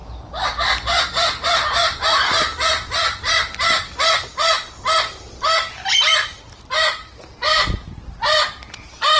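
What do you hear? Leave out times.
Parrot giving a long run of loud, evenly repeated calls.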